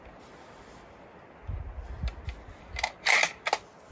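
Tikka .30-06 bolt-action rifle being loaded by hand. Some low handling rumble, then three quick sharp metallic clicks from its action near the end, the middle one loudest.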